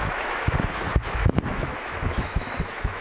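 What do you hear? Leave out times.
Audience applauding steadily.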